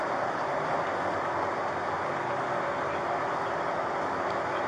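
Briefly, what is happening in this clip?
Steady vehicle noise with a faint constant hum, as from an engine running or traffic on the street.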